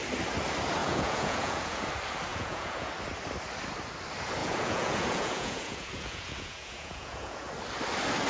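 Small sea waves breaking and washing up a pebble beach. Three surges about four seconds apart, each a rush of surf that swells and fades.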